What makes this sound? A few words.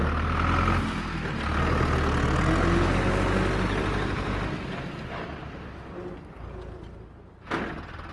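tractor engine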